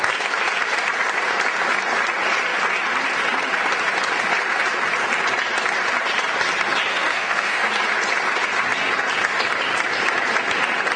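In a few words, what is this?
audience applause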